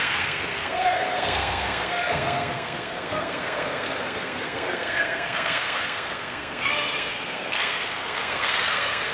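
Ice hockey play in an indoor arena: repeated sharp clacks and knocks of sticks and puck, with thuds against the boards, echoing in the hall. Spectators' voices run underneath, with a short shout about six and a half seconds in.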